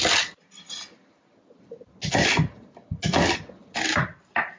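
Chef's knife cutting celery stalks and then an onion on a wooden cutting board: about six separate cuts, each a short crisp stroke, the loudest in the middle.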